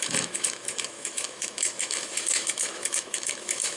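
Irregular light plastic clicks and taps from a small plastic pterodactyl toy being handled, its wings being worked back and forth.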